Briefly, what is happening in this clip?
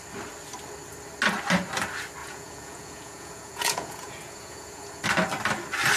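Sharp, irregular metal clicks and clanks of kitchen tongs and a live crab against a stainless steel stockpot, as the crab is lowered into the pot.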